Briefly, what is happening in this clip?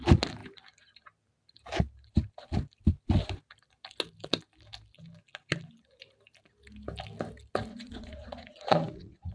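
Cat chewing and crunching fried fish close to the microphone, crisp skin and small bones cracking between its teeth.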